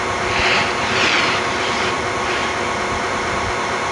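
Steady hiss and hum of a low-quality camcorder recording outdoors, with two faint short sounds about a second in.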